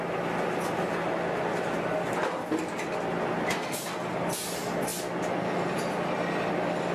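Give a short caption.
Circular sawmill running: the headsaw and log carriage clatter on steadily over a constant low hum.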